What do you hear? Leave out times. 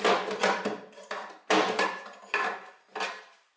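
Old wooden drawer being taken apart with hand tools: a putty knife prying at the bottom panel and nails pulled out with pincers.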